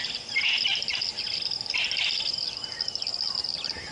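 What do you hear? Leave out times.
Several wild birds calling at once, with chirps and rapid trills, over a steady high-pitched pulsing buzz.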